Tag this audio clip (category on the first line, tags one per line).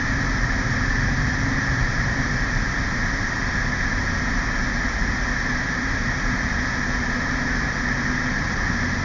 Soundscapes > Nature
sound-installation
Dendrophone
nature
phenological-recording
raspberry-pi
soundscape
modified-soundscape
data-to-sound
artistic-intervention
alice-holt-forest
weather-data
natural-soundscape
field-recording